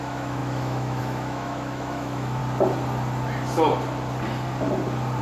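Generator engine running steadily with a constant low hum, not yet loaded because its output breakers to the inverters are still off. The hum cuts in suddenly just after the start, with a brief knock about two and a half seconds in.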